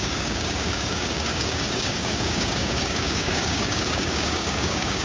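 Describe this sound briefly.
Small hailstones falling steadily, a dense patter of tiny impacts on the lawn and patio deck.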